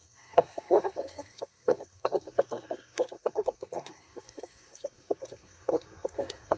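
Hand ratchet on a socket extension clicking in short irregular runs as a mounting bolt of the intake rocker arm control solenoid valve is backed out.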